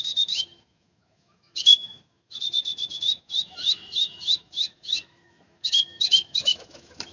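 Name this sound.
pigeon call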